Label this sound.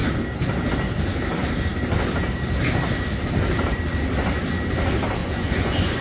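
freight train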